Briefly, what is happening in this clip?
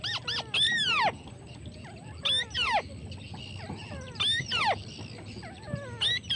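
White-browed crake calls.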